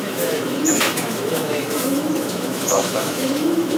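A handled ruddy duck giving a series of low, soft, cooing calls, agitated at being held. One or two handling clicks come through as well.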